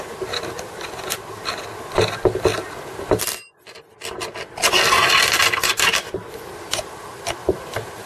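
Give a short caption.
Small metal clicks, taps and scraping as an M3 bolt, nut and ball joint are worked together by hand on a 3D printer's plastic effector.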